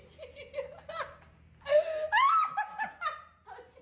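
People laughing, the laughter loudest from about two seconds in.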